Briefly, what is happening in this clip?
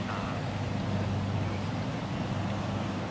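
A steady low mechanical drone, like a motor running in the distance.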